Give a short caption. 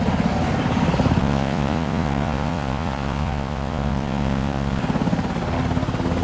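Sikorsky S-92 helicopter on the ground with its main rotor turning: a loud, steady running noise from its twin turboshaft engines and rotor.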